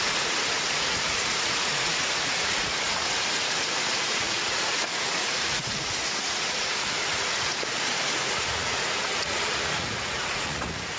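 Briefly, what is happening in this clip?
Shallow floodwater rushing across a road and spilling over its edge: a steady rush of water.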